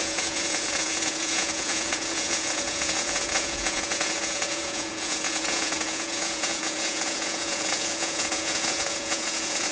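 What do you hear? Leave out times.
Gasless MIG welding arc from a Protech MIG 200i inverter welder, crackling and sputtering as it lays beads on thin 1 mm galvanized box steel.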